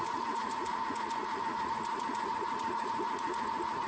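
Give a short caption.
Starter motor cranking a 2.0 Ford Pinto SOHC engine with its spark plugs out, so it spins freely with no compression strokes.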